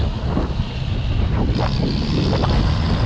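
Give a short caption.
Farm tractor's diesel engine working hard while pushing soil, its note rising and falling with the throttle.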